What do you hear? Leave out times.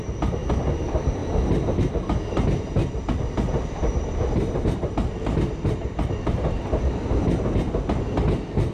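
Electric train running close by on the rails, its wheels clattering with a steady rumble and many short knocks.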